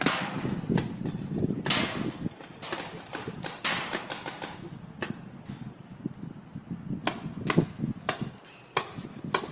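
Paintball markers firing, a string of sharp irregular pops spaced a fraction of a second to about a second apart, with two short rushes of noise near the start.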